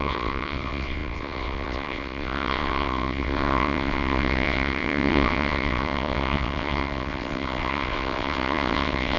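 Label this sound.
helicopter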